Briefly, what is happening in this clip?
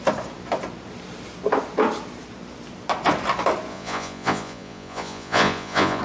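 Scattered light clicks and rattles of a car hood latch and its mounting bolts being handled and set in place by hand on the radiator support, at irregular intervals.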